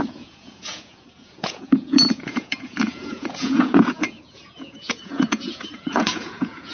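Steel camshaft and cylinder-head parts of a motorcycle engine clinking and clicking as the camshaft is fitted into the head by hand: a handful of sharp metal-on-metal knocks at uneven intervals.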